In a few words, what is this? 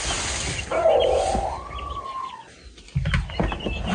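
chickens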